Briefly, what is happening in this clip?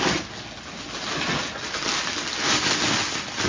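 Packaging rustling as items are rummaged for and lifted out of a gift box.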